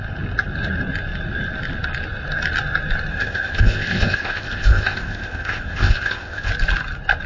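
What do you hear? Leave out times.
Bicycle ride heard from the bike itself: a steady rumble of tyres and wind under frequent sharp rattles and clicks from the bike's parts over the road surface.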